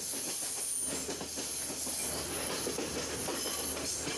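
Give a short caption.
Train running, heard from on board: a continuous clatter of wheels over the rails under a steady low hum, with an intermittent high squeal.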